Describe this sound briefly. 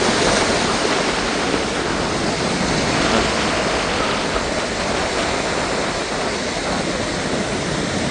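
Pacific Ocean surf breaking and washing over a rocky shore: a steady rush of waves.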